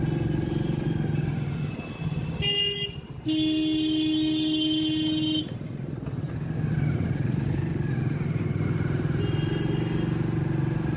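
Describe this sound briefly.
Motorcycle engine running steadily as it is ridden along a road.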